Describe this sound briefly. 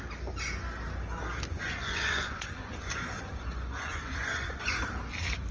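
Birds calling on and off over a low steady rumble.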